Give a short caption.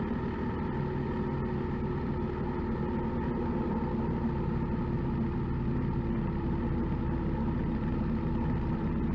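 Motorcycle engine running steadily at an even cruising speed, heard from on the bike while riding.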